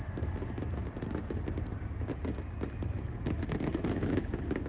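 Stage pyrotechnics going off: a dense run of rapid, irregular crackling pops over a heavy low rumble, loudest about four seconds in.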